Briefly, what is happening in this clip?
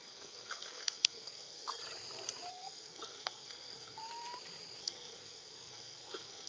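Outdoor ambience: a steady high-pitched insect drone.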